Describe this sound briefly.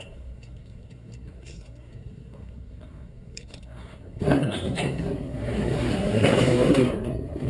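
Keys jingling and a padlock being worked open on a metal door hasp, with short clicks and rattles.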